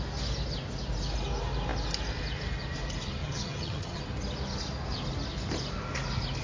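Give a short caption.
Many small birds chirping: a dense run of short, falling chirps over a steady low background rumble.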